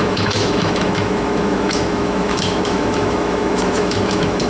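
Light metal clicks and taps as small shift-drum parts are handled and seated on an aluminium YZ250 two-stroke crankcase half, a cluster in the first second and then a few scattered ones, over a faint steady hum.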